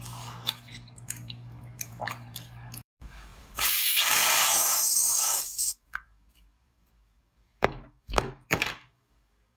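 Ice crunching and cracking as it is bitten from a glass, over a low steady hum. Then an aerosol can of whipped cream sprays with a loud hiss for about two seconds, followed by a few sharp crunches of frozen passion-fruit ice.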